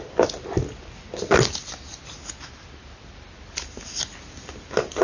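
Scattered light clicks and rustles of a smartwatch with a metal link bracelet being turned over in the fingers, the loudest click about one and a half seconds in.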